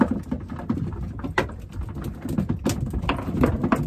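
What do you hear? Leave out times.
Freshly caught mackerel flapping and tapping irregularly against the boat's deck while being unhooked from a string of feathers, over a steady low rumble.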